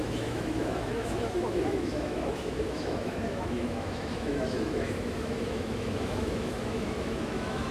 Medellin Metro Busy Frequent Walla FormatA
Ambience and walla from a Medellin's metro station with frequent trains passing by Ambisonics Format A. Recorded with Zoom H3-VR.